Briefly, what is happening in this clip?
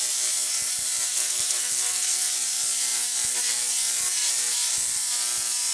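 Rotary spark gap Tesla coil running continuously, with sparks streaming off its stacked toroids: a loud, steady buzzing crackle with an even pitch that holds throughout.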